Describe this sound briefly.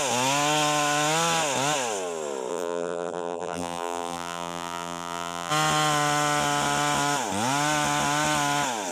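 Gasoline chainsaw with a 22-inch bar cutting into a mahogany trunk.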